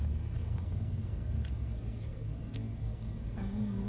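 Steady low rumble of a car heard from inside the cabin, with a few faint clicks. Near the end a steady low-pitched tone sounds for about a second.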